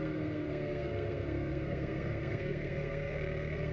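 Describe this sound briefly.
Sport motorcycle engine running under way, its pitch rising and falling again and again as the rider accelerates out of and rolls off into a string of tight curves.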